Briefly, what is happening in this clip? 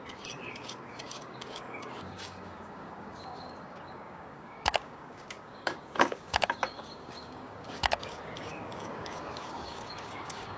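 A large cleaver-style knife chops through cucumber and tomato onto a wooden cutting board, each cut ending in a sharp knock. The chops come in short runs.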